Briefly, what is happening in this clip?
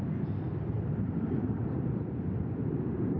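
Twin-engine jet airliner climbing out after takeoff, its jet engines giving a steady loud rush.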